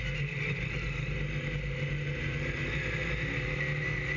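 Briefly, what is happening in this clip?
On-board sound of a Brisca F1 stock car's V8 engine at racing speed. The pitch rises steadily as it accelerates.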